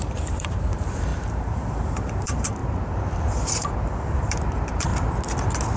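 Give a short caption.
Linkcool 42 aluminium camera tripod being unfolded and set up by hand: scattered sharp clicks and light metallic rattles as its legs, leg locks and head are opened. A steady low background noise runs beneath.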